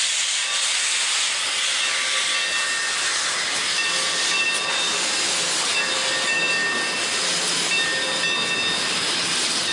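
Model Santa Fe steam locomotive's sound system giving out a steady steam hiss as it runs past on the layout's track.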